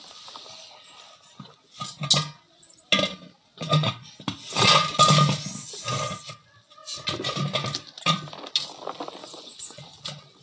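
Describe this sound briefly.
Hands splashing and sloshing in soapy water, in irregular bursts.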